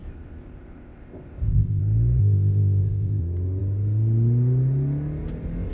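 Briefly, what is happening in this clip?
Toyota Yaris's 1.5-litre four-cylinder engine, with an aftermarket cold air intake and axle-back exhaust, heard from inside the cabin.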